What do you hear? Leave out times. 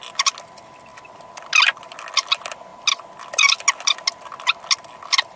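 Laptop keyboard typing: irregular runs of keystroke clicks with short pauses between them, over a faint steady hum.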